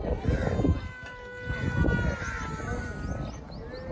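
An animal's long drawn-out call, held on one slightly falling pitch for about two and a half seconds, with a sharp knock partway through.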